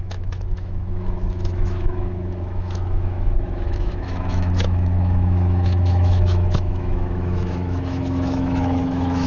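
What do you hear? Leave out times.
Fillet knife scraping over a permit's rib bones as the fillet is cut free, with many small sharp clicks.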